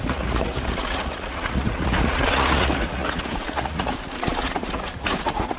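Mountain bike ridden fast down a rough dirt trail, rattling and knocking over the bumps above a low rumble of wind on the microphone. It is loudest about one and a half to two and a half seconds in.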